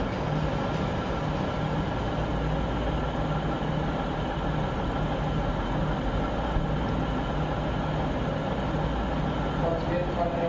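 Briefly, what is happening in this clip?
V/Line VLocity diesel railcar idling steadily: a constant low engine hum with faint steady higher tones.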